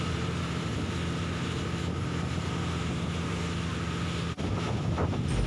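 An engine drone running steadily, with wind on the microphone. It breaks off in a sudden drop about four seconds in, after which a noisier sound with faint clicks follows.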